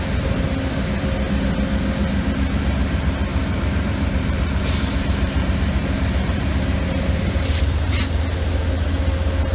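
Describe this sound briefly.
Amtrak GE Genesis P42DC diesel locomotives running steadily at close range.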